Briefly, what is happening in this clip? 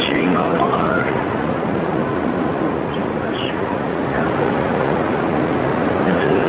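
A steady, loud rushing noise throughout, with indistinct talk from the test crew coming and going.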